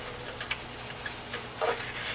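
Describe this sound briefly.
Small plastic clicks and taps as fingers press and seat a tiny plastic model-kit part against a plastic hull: irregular.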